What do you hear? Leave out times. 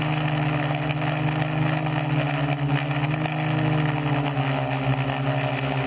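Hobbyking SK450 quadcopter's Turnigy Gold 1100kv brushless motors spinning 10x4.5 propellers in flight, heard from a camera mounted on the frame. A steady, loud drone with a hiss of prop wash, its pitch shifting slightly as the throttle changes.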